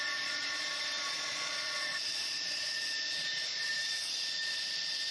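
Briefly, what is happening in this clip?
CNC router spindle running at high speed while its small bit engraves grooves into a wooden board: a steady whine of several held tones over the hiss of cutting, some tones dropping out and coming back as the cut changes.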